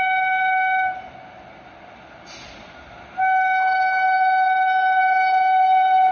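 Electric locomotive's air horn: one long, steady blast ends about half a second in, and after a pause of about two seconds a second long blast sounds. Near the end the rushing noise of the arriving train takes over.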